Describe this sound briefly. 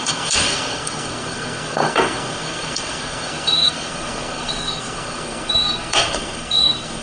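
Metal spoon stirring and scraping a liquid mix of pea stock, butter and shredded dried squid in an enamelled saucepan, with a few sharp knocks of the spoon against the pot.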